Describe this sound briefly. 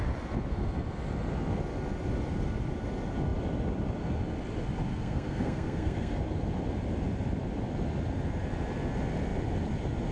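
Loud, steady wind rumble and road noise on the microphone of a camera riding along a street on a moving vehicle.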